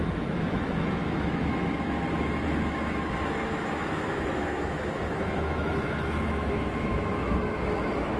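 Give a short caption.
Great Western Railway Class 800 (Hitachi IET) unit 800 313 moving past along the platform: a steady rumble of wheels and running gear.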